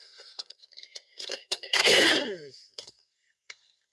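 Objects being handled on a tabletop: scattered light clicks and taps, with one loud scraping burst about two seconds in that slides down in pitch, from a clear plastic container being moved.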